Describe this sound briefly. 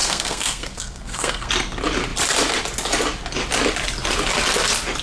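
Crinkling and rustling of a foil snack bag being handled and rummaged in, a busy run of irregular crackles with no pause.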